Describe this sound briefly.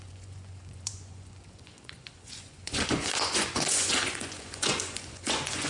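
Hands squeezing, pressing and pulling a large mass of slime studded with foam beads, giving irregular crackly, squishy bursts.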